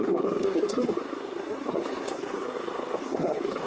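KTM sport bike's single-cylinder engine running steadily at a low cruising speed, with scattered knocks and rattles from riding over a rough, broken dirt road.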